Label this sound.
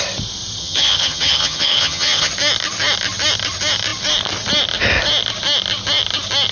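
insects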